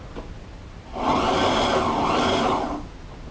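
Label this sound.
sewing machine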